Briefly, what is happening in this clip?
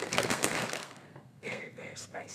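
Close-miked crinkling and rustling of a paper or plastic food wrapper.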